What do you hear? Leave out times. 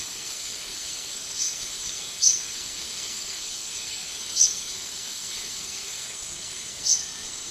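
Steady high-pitched insect drone.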